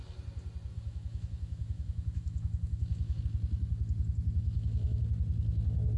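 Tractor diesel engine running, a low, even throb that slowly grows louder.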